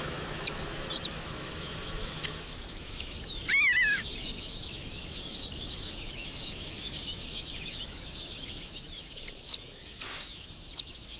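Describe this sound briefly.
Long-legged buzzard chicks calling at the nest: thin, high cheeps.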